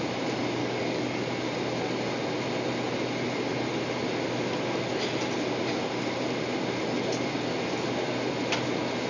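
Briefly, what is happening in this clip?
Steady cabin noise inside a jet airliner taxiing: engine and ventilation rumble with a low hum.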